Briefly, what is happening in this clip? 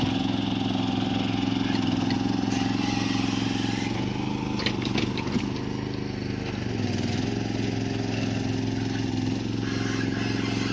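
A small tracked mini excavator's engine running steadily while its hydraulic arm digs into a pile of soil, the engine note shifting slightly under load.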